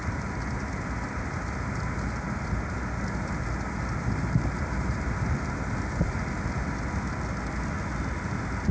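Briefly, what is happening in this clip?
Steady road and wind noise inside a moving car: tyres and air rushing, with a few small knocks and ticks.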